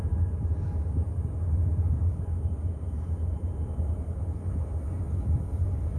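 Low, steady rumble of the container ship ZIM Virginia passing close by as it heads out of port.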